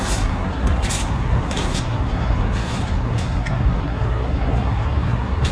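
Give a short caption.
Outdoor street ambience: a steady low rumble of traffic.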